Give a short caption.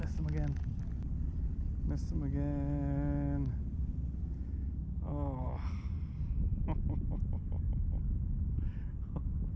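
A steady low outdoor rumble, with scattered light clicks from a fishing reel being handled.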